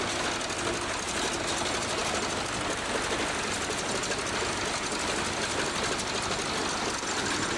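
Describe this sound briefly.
Bulldozer engine running steadily with a fast, even clatter, heard close up.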